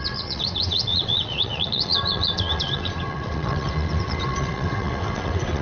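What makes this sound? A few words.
streetcar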